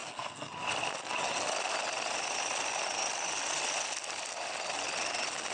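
WLToys 144001 RC buggy driving fast over dirt, heard from a camera mounted on the car itself. The electric motor's steady high whine sits over the rattle of the chassis and the hiss of the tyres on loose gravel. The sound starts abruptly as the car sets off.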